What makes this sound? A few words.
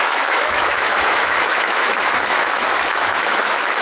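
applause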